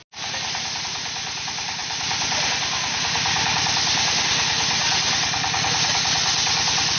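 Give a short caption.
Single-cylinder stationary diesel engine running steadily, driving a belted circular saw bench that rips teak timber, with a high hiss over the engine's chugging.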